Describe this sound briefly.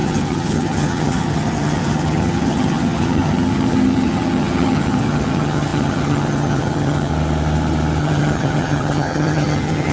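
Kubota DC-105X combine harvester's diesel engine running steadily at working speed while the machine cuts rice.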